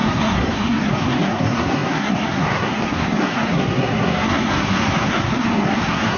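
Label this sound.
mud pot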